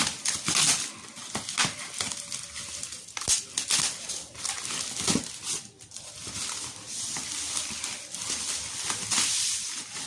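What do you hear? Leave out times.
Plastic bubble wrap crinkling as hands pull it off a cardboard box, with many sharp crackles in an uneven stream.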